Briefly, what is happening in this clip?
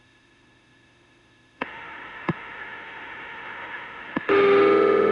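A quick string of short multifrequency tone pulses keying a number into a long-distance telephone trunk.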